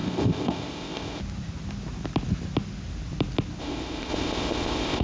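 Stylus tapping on a tablet screen during handwriting: a handful of sharp, irregular clicks.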